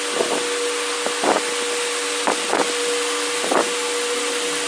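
A pencil tapping and scratching on a notebook page, about six short soft knocks, over a steady electrical hum and hiss.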